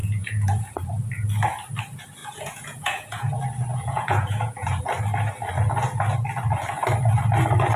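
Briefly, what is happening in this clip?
Newborn baby monkey sucking on its own fingers: soft, irregular wet clicking and smacking that runs on in quick clusters.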